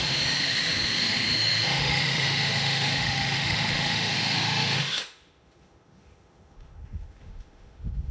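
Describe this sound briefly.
Cordless drill with a diamond hole saw grinding through aquarium glass under water cooling: a steady motor whine over a grinding noise, with the bit nearly through the glass.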